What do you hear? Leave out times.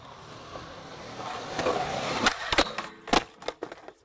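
Skateboard on concrete.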